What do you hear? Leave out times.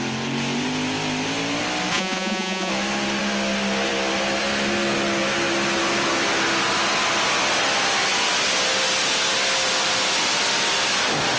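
Multi-engine unlimited modified pulling tractor under full power down the track.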